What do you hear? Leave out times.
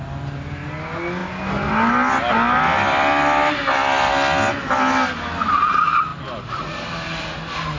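Opel Corsa's C20XE 2.0-litre 16-valve four-cylinder engine at full throttle in a sprint run: revs climb and fall several times, with sharp drops as it shifts gears and lifts for corners.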